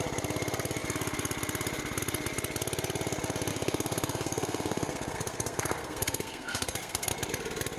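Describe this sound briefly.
Wisconsin AKS single-cylinder air-cooled engine of a 1949 Bolens Ridemaster garden tractor running under load as it pulls a disc harrow.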